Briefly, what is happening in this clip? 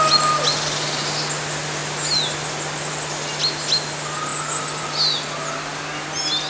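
Small birds chirping, short high calls scattered throughout, over a steady low hum.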